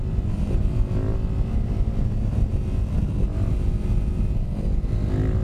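KTM supermoto engine pulling in third gear through a long wheelie, its pitch held fairly steady with small rises, under a heavy rush of wind from road speed.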